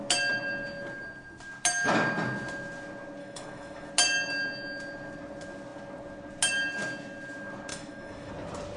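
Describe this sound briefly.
Candy rope sizer running with a steady hum as hard-candy rope feeds through its rollers.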